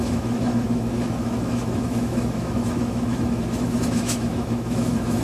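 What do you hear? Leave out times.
A steady low machine hum.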